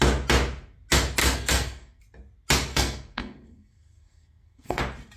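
About ten sharp knocks in quick groups of two or three, with a short pause before the last pair: a plastic water-jug cap being tapped down into a tight-fitting hole in an 18 mm plywood base.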